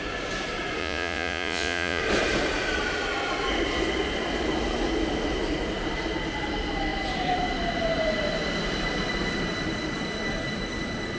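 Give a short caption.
Metro train pulling into an underground station and braking to a stop. A high whine in several tones falls in pitch as it slows.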